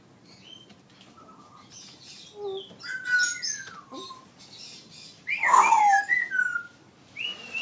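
African grey parrot whistling and chirping: a string of calls that glide up and down in pitch, starting about three seconds in and loudest just before the end.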